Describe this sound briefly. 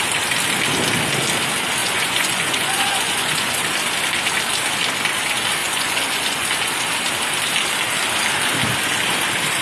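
Steady rain falling on a flooded street and lawn, with many individual drops splashing close by.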